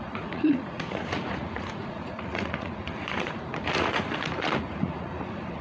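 Crunching of chicharon (pork rinds) and the crinkle of the plastic snack bag as a hand reaches into it: a scatter of sharp crackles, with a louder cluster about three and a half seconds in.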